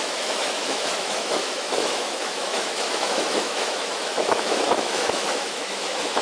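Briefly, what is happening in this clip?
Storm wind and heavy seas: a steady rushing of wind and waves breaking around a ship's bow.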